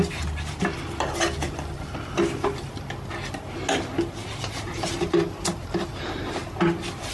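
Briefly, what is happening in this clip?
Plastic crankcase breather hose being handled and pushed onto its fitting at a BMW N52 breather block: rubbing and scraping with scattered sharp plastic clicks and knocks.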